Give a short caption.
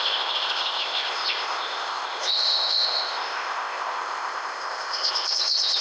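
Birds chirping over steady background noise: clusters of short, high chirps.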